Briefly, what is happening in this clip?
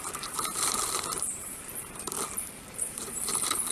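Fast-forwarded black stork nest-camera audio: a busy jumble of short clicks and rattles, with a high chittering over them throughout, as the stork works the sticks of its nest.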